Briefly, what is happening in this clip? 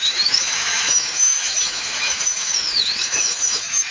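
Table saw ripping a long wooden board along the fence: a steady, loud cutting noise with a high whine. Two stretches carry high squeals that swoop down and back up in pitch.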